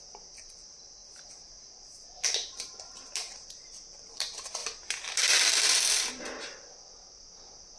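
Small plastic hardware bag and screws being handled: a few sharp small clicks and clinks, then a loud crinkling rustle of the plastic bag lasting just over a second, about five seconds in.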